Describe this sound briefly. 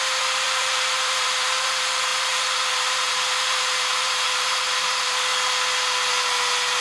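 Electric drill spinning a carbide tile-and-glass bit into 1/8-inch steel tubing.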